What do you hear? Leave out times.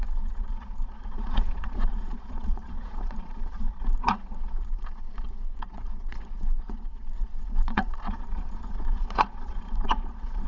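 Hiker's footsteps on a dry-leaf and dirt forest trail over a steady rumble and rustle of wind and handling noise on the moving body-worn camera, with irregular sharp clicks and knocks scattered throughout.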